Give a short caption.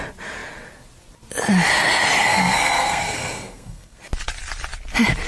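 A woman's voice in pain.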